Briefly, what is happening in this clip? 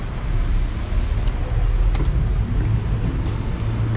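Steady low rumble of outdoor street noise, like traffic, picked up while walking with the camera.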